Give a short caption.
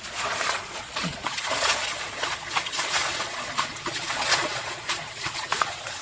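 Repeated splashes and sloshing of stream water as it is scooped up with a small pail and thrown over cattle standing in a shallow stream, with wading through the water in between.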